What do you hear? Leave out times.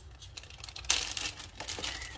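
Clear plastic bag crinkling and rustling as a zippered cleaning-kit case is pulled out of it.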